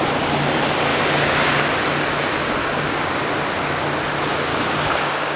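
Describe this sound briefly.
Rushing water and wind hiss from a small flats boat underway, with a steady low engine hum beneath.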